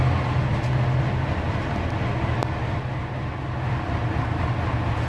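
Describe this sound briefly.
2009 Kawasaki Ninja ZX-10R's inline-four engine just after starting, idling steadily.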